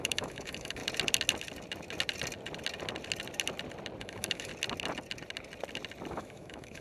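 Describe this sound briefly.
Fuji Thrill LTX mountain bike rolling fast downhill on dirt singletrack: tyres crunching over the trail and the bike rattling and clicking over bumps.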